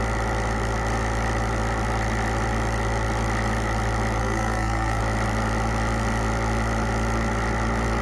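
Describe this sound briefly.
Engine of the camera-carrying motorcycle running steadily at highway cruising speed, its pitch drifting slightly up and down, under a constant rush of wind and road noise.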